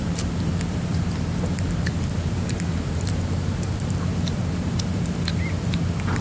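Sparse small clicks and crackles of a roasted stone crab's shell being picked apart and eaten by hand, over a steady low hum.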